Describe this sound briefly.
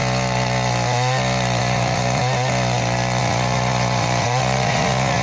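Takyo TK3P earth auger's 82 cc single-cylinder, air-cooled two-stroke engine running steadily at high revs while the auger bores a planting hole in the soil.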